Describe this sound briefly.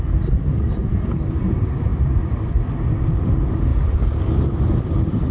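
Steady drone of an inland motor cargo ship's diesel engine passing close by, under heavy wind buffeting on the microphone, with the hiss of its propeller wash churning the water.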